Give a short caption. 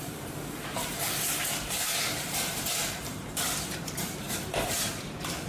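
Sliced grilled pork sizzling in a stainless steel pot over a gas burner.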